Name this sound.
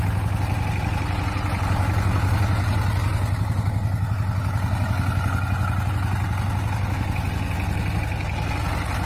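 tractor engine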